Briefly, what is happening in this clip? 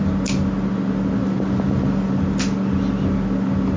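A steady low mechanical hum, with a few faint sharp clicks scattered through.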